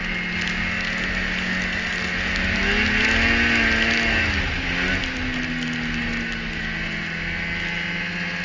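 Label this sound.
snowmobile engine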